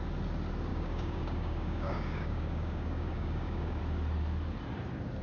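Diesel engine of a Peterbilt 75-ton rotator tow truck running steadily with a low drone; the drone drops briefly near the end.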